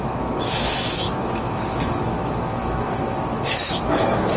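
Aerosol carburetor cleaner hissing out through its thin extension straw in short bursts: one about a second in, another near the end, and a third just starting as it ends. The spray is cleaning out the parts of a small-engine carburetor.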